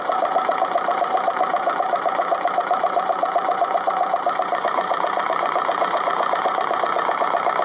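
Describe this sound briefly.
Ferguson TEF-20 tractor's four-cylinder diesel engine running with a steady, even pulse while misfiring on three cylinders: number three is dead, which the owner puts down to its injector nozzle.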